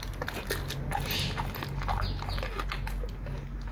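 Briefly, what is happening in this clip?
A dog biting and chewing on a raw cow tongue, its teeth making irregular clicks and crunches as it gnaws at the meat.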